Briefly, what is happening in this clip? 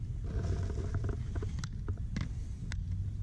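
Steady low road rumble inside a moving car, with many scattered small clicks and rattles.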